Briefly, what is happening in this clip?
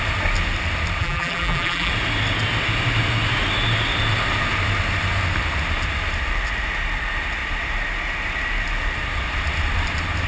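Steady wind rushing over the microphone of a camera held out in front of a tandem paraglider in flight, rumbling most at the low end.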